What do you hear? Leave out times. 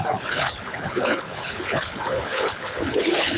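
Floodwater splashing and sloshing in irregular bursts as someone wades through it.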